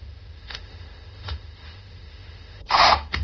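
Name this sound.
adhesive tape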